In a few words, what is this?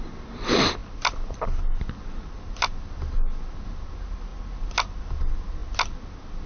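computer mouse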